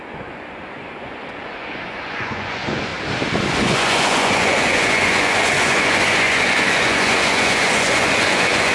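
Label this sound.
noise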